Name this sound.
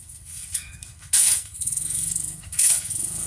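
shovel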